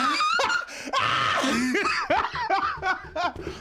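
Two men laughing loudly and hard together, their laughter swooping up and down in pitch with breathy gasps between peals.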